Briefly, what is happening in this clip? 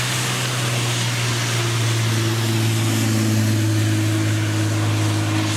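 Cars accelerating past on a wet track, their engines rising in pitch through the gears, one after another, over a steady hiss of tyre spray on the wet tarmac.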